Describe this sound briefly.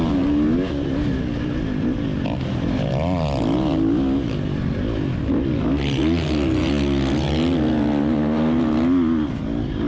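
Husqvarna FC350 four-stroke single-cylinder motocross engine heard close from the rider's helmet, its revs constantly rising and falling as the throttle is opened and chopped. Short bursts of rushing noise come in a couple of times.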